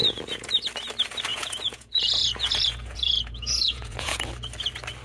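Two-day-old Speckled Sussex and Ameraucana chicks peeping: a run of short, falling chirps, several a second, with a few louder, shriller peeps in the middle.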